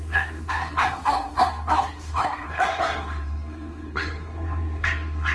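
Domestic turkeys roosting in the barn rafters calling: a quick run of rattling notes, about four a second, lasting about three seconds, then two shorter calls near the end.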